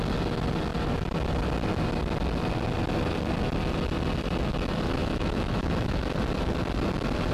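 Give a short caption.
TVS Apache RTR 200 4V single-cylinder engine held at full throttle in fourth gear near 7000 rpm as the bike gains speed past 120 km/h, buried under heavy wind rush on the microphone.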